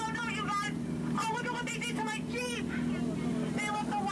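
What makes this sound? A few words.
boat motor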